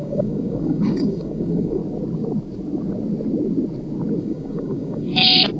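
Reversed, chopped-up audio fragments from a necrophonic ITC sound bank, playing as a dense, jumbled low sound, with a short hissy burst about half a second in and a louder one near the end.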